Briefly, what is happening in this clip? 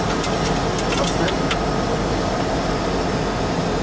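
Single-seat Girabet autogyro's engine running steadily at low power under even wind and rolling noise as it rolls along the runway after touchdown, with scattered light clicks.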